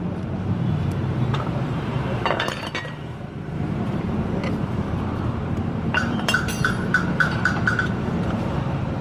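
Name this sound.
engine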